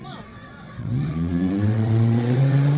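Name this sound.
car engine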